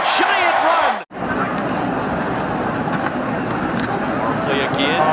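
Football stadium crowd noise, a steady din of many voices, broken by a sudden cut about one and a half seconds in, after which a lower, steadier crowd din carries on.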